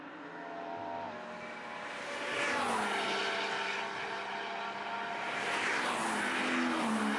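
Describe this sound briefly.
Peugeot 406 Coupé V6 engine running hard as the car drives past on a race track.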